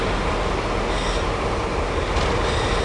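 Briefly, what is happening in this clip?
ALCO DL500C diesel locomotive and its train running past, with wheel and rail noise.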